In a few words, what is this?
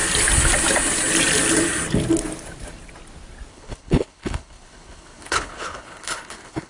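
water tap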